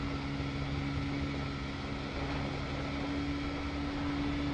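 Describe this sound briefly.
Jet boat engine driving its water jet.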